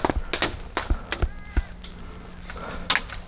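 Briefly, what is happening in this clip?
Airsoft gunfire: irregular sharp clicks and taps of shots and BB hits.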